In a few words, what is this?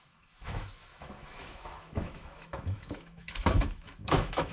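handling noise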